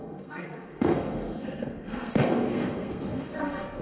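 Two sharp hits of a soft tennis ball in a rally, about a second and a half apart, the second the louder. Each hit echoes in a large indoor hall.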